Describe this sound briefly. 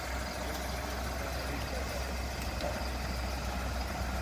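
Massey Ferguson cab tractor's diesel engine running at low revs as the tractor backs slowly out of an enclosed trailer.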